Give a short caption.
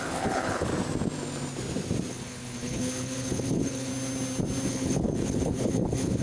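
Inside the cabin, a 2006 Mini Cooper S John Cooper Works' supercharged 1.6-litre four-cylinder runs hard in third gear under race load.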